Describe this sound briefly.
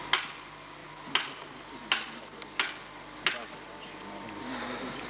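Gravelly earth being shovelled and pushed into a grave, with scattered sharp knocks and faint voices under a steady hum and hiss.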